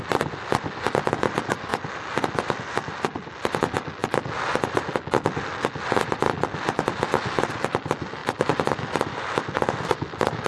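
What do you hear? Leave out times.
Fireworks display: a rapid, dense string of crackles and pops from crackling firework effects.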